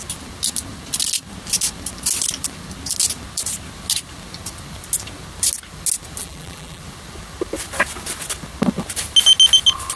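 Cured resin 3D-print supports being snapped off the print by hand: a string of sharp little clicks and snaps. Near the end, a quick run of beeps as the buttons of an Elegoo Mercury Plus wash and cure station are pressed, followed by a steady tone.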